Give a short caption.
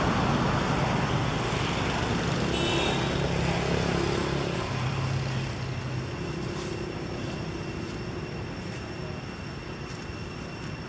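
Steady background noise like nearby road traffic, with a low engine hum.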